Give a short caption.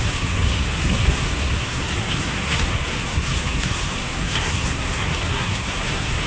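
Heavy thunderstorm rain falling steadily, with a constant hiss and patter of drops.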